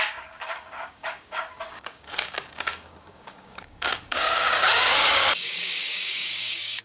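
Light metal clicks and knocks as the crankshaft pulley is slid back onto the crank. About four seconds in, a DeWalt cordless drill runs for about two and a half seconds, reaming the dowel holes through the pulley into the crankshaft out to 4 mm. It settles into a steady high whine before cutting off.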